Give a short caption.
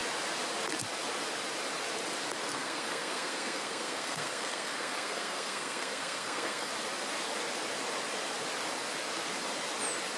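Kirowa Woda mountain stream rushing over a stony bed: a steady, even hiss of running water. A few brief sharp clicks stand out.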